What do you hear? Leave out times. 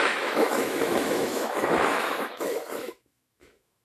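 A person with a bad head cold blowing their congested nose hard.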